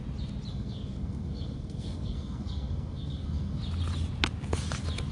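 Hand handling and turning the paper pages of a comic book, with a few sharp paper clicks about four to four and a half seconds in. Underneath are a steady low hum and a bird chirping repeatedly, about two short chirps a second.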